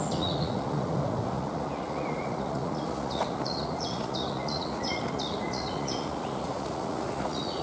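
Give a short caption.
Woodland songbirds singing over a steady low rushing background noise, with a few faint clicks.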